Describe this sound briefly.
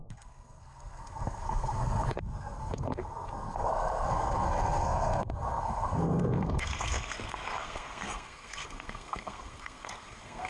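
Water sloshing, gurgling and splashing around a GoPro as a snorkeller swims, the camera dipping in and out of the surface. Scattered knocks and clicks come from handling the camera housing and speargun.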